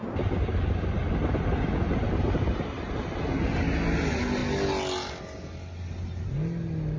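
Chevrolet Camaro 1LE's 6.2-litre V8, fitted with a C8 Corvette intake manifold, in a full-throttle pull: the engine note rises steadily, then drops away about four and a half seconds in. Near the end a steady, lower engine drone of a car cruising takes over.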